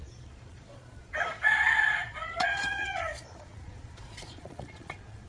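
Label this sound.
rooster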